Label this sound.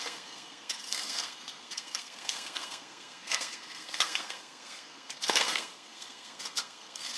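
shovel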